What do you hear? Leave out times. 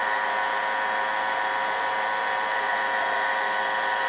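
Small electric motor and fan of a homemade plastic-bottle air filter running steadily: a constant whine made of several high tones, with a couple of faint clicks.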